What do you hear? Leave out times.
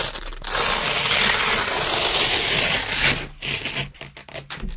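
Velcro hook-and-loop strips being peeled apart by hand.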